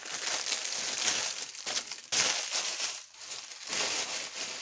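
Clear plastic packaging crinkling and rustling in irregular bursts as a rolled diamond painting canvas in its plastic wrap is handled.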